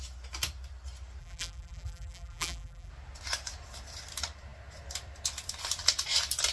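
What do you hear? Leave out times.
Pokémon booster packs being handled and opened: the foil wrapper crinkles and is cut or torn open.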